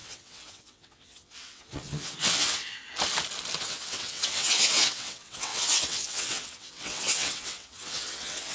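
Large clear plastic bag crinkling and rustling in repeated irregular bursts as it is pulled down off a boxed 3D printer. The crinkling starts about two seconds in, just after a low thump.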